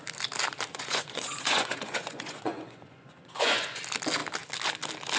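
Foil trading-card pack wrappers being torn open and crumpled by hand, in loud bursts about two seconds in, near four seconds and near the end.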